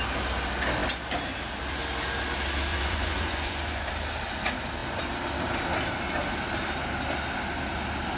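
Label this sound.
rail vehicle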